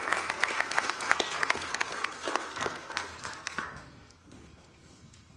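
Congregation applauding, dense clapping that thins and dies away about three and a half seconds in.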